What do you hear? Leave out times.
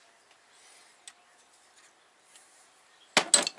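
Hand ratchet clicking in short bursts on bolts at the top of the engine, with small metal clinks of tool and bolts.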